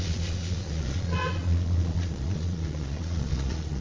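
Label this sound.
car horn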